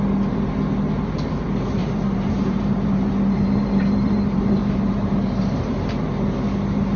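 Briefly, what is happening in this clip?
Steady running noise of a passenger train heard from inside a coach: a constant rumble with a steady low hum underneath.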